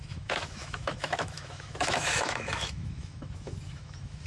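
Knocks and rattles of gear being handled while someone looks for pliers, in a few short bursts, the longest near the middle, over a steady low rumble of wind on the microphone.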